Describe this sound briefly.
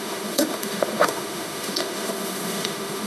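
Small steel parts of a bicycle rear hub clicking and clinking as they are handled and taken apart: the axle, driver, sprocket and ball-bearing retainer. Scattered light ticks.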